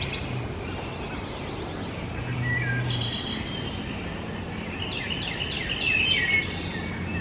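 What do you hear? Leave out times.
Morning birdsong in woodland: several birds chirping and giving short, rapid trills again and again.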